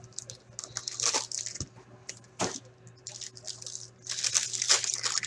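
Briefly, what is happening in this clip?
Plastic wrapping and a foil-wrapped pack of hockey cards crinkling and tearing as the box and pack are opened by hand.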